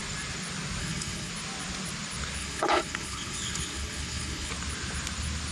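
A cooking utensil knocks once against the pan, a short sharp clack a little after two and a half seconds in, while sauce is spread over the ravioli layer, over a steady low outdoor rumble.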